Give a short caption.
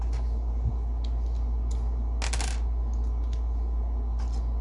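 Small scattered clicks and ticks of a screwdriver turning screws into the plastic housing of a Cobra Dynamike Plus CB microphone, over a steady low hum.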